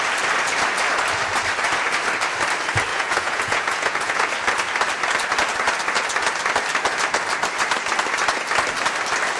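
Audience applauding: many people clapping at once, steady and loud.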